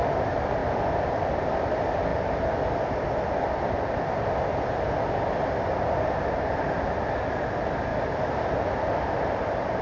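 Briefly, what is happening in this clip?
Steady running noise of a Santiago Metro AS-14 train moving at speed through a tunnel, heard from inside the car.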